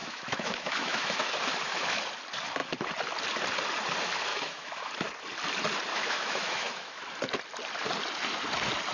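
A shovel blade sweeping back and forth through water and slush in a long channel cut in ice, sloshing and splashing the water along, with scattered knocks and clicks.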